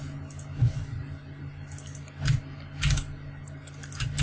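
A handful of scattered computer keyboard and mouse clicks, faint, with a steady low electrical hum underneath.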